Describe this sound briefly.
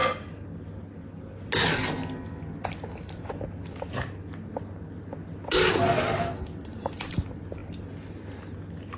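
Metal spatula scraping and clanking against a wok and a glass bowl as stir-fried beef is scooped out.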